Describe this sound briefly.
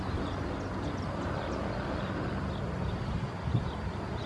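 A Boeing 737-800's CFM56-7B turbofan engines on short final approach, heard as a steady low rumble and hiss. Short high chirps repeat over it.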